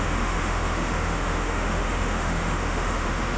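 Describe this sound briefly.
A moving vehicle's road noise heard from inside: a steady engine rumble and a dense tyre hiss on wet road.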